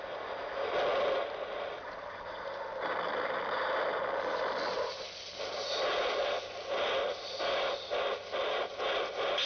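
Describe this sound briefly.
Ground fountain fireworks spraying sparks with a steady hiss that swells a few times into louder bursts.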